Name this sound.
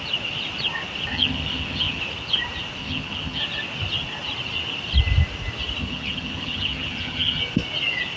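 birds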